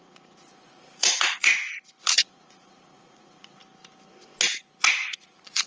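Stapler being squeezed through a stack of paper and card to bind a small notebook. The sharp clicks come in two quick clusters, four about a second in and three about four and a half seconds in.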